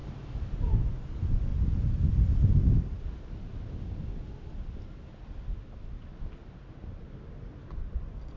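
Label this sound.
scooter, wind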